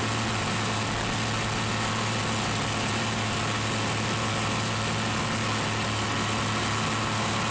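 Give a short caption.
Rigid inflatable boat's engine running steadily at speed, a constant low drone that does not change pitch, with water rushing and splashing along the hull.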